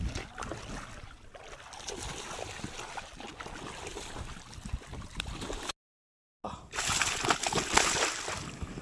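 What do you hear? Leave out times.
Water splashing and sloshing as a hooked snakehead fish thrashes at the surface.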